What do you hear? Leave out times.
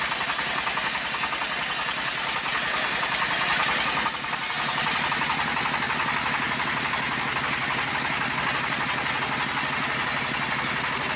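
Homemade bandsaw mill running, its blade ripping lengthwise through a teak log with a steady mechanical noise.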